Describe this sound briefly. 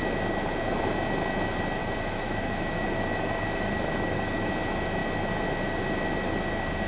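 Airbus H145 helicopter heard from inside the cockpit while air-taxiing at low speed: the steady noise of its twin turbine engines and rotors, with a constant high whine over a low rumble.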